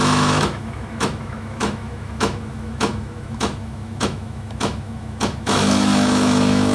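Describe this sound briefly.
Siemens EQ3 s300 fully automatic coffee machine running its espresso cycle.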